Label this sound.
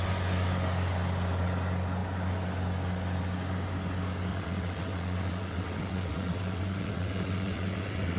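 combine harvester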